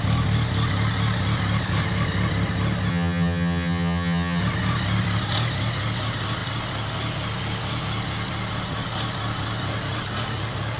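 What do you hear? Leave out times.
BMW K 1200 R motorcycle's inline-four engine starting.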